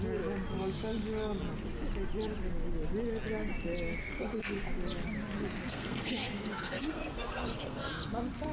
Perugia, Italia - people chilling on the grass
bells, people speaking, birds
[XY: smk-h8k -> fr2le]